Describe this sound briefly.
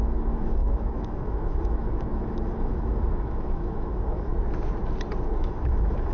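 Cabin noise of a Boeing 737 MAX taxiing, its CFM LEAP-1B engines running at taxi power with a steady hum.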